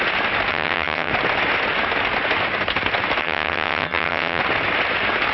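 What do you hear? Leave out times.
Horses galloping with a runaway stagecoach.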